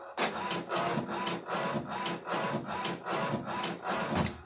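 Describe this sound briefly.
HP inkjet printer printing a page.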